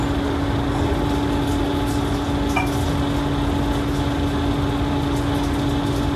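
Inside a moving coach: steady low rumble of the engine and road with an even hum.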